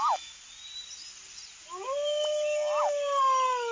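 Wolf howling: a short rising call near the start, then one long howl from about one and a half seconds in that rises, holds steady and falls away at the end. Birds chirp faintly in the background.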